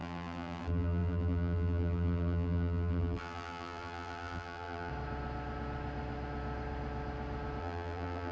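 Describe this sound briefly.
Hydraulic system of a Palfinger PK7.001 knuckleboom crane running with a steady mechanical hum while the extension boom is retracted and the crane folded for stowing.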